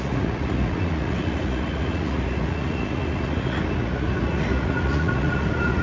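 A steady low rumbling hum, with faint steady high-pitched tones over it and no distinct knocks or strokes.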